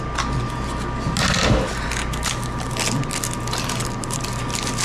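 Small clicks, taps and scrapes of a green plastic toy capsule being picked at and pried open by hand, with a louder scraping rustle about one and a half seconds in.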